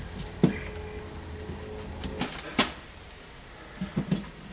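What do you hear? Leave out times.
Scattered small clicks and taps from needle-nose pliers working the threaded joint of fiberglass fish rods inside a wall opening, unscrewing the bottom rod section.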